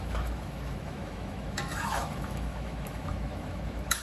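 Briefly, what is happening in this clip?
A metal spoon stirring yogurt into mutton gravy in a steel karahi, wet squelching with scraping and sharp clicks of the spoon against the pan.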